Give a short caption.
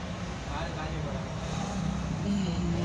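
Steady road traffic noise with a vehicle running nearby, and people talking in the background.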